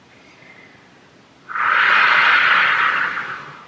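A person's single long breath out, unvoiced, starting a little under two seconds in, swelling quickly and fading away over about two seconds, after a stretch of near silence.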